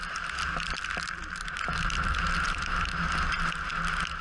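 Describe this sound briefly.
Drift trike rolling fast along a wet road: a steady rushing of wheels on wet tarmac and wind, with frequent small rattles and knocks.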